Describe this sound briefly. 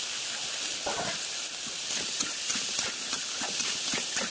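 Onions and chickpeas frying in oil in a non-stick kadai: a steady sizzle with the scrape and tap of a spatula stirring.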